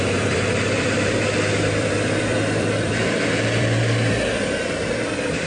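Compound-turbo 5.9 Cummins diesel running under a steady load on a chassis dyno for a tow-tune EGT-control test, over the rush of the dyno and cooling airflow. The engine note swells briefly about three and a half seconds in, then eases off toward the end.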